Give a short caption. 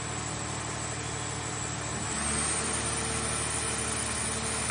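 Hydraulic car baler running with a steady low machine drone while it crushes a scrap car shell.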